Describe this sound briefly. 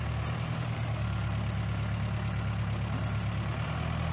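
Case 580 Super K backhoe's four-cylinder diesel engine running steadily at idle.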